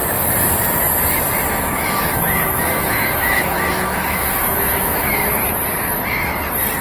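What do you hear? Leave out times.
ER2K electric multiple unit rolling away along the track, its running noise fading.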